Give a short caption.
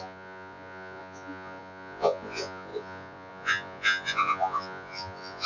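Light clicks and taps of small hard objects being handled.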